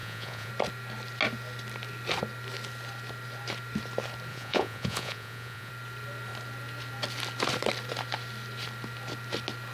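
Fluffy slime being kneaded and folded by hand to work in colouring, giving scattered sharp clicks and pops at irregular intervals, over a steady low hum.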